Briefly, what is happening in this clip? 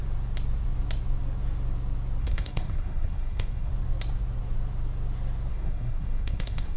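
Computer mouse clicking, single clicks and quick runs of three or four, over a steady low electrical hum.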